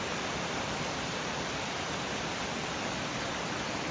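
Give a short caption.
Small waterfall cascade.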